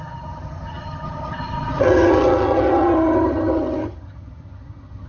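CSX diesel freight locomotive's air horn sounding a chord: a short blast at the very start, then a long blast of about two seconds beginning about two seconds in, over the low rumble of the lead locomotives passing close by. After the horn cuts off, the freight cars roll past with a steady lower rumble.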